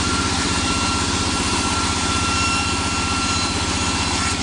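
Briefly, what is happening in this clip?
Vertical band saw running steadily while teak boards are fed through its blade and ripped lengthwise.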